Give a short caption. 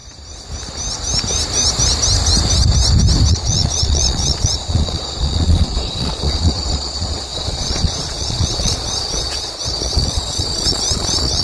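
Grass insects singing in a steady, high-pitched chorus.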